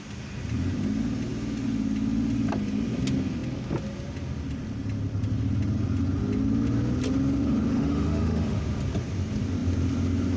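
Vehicle engine running in slow traffic, heard from inside a car. Its pitch rises and falls as it speeds up and eases off, with a few sharp ticks over the top.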